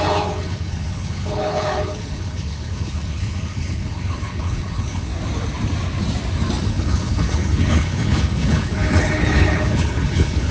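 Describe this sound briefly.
CSX coal train passing.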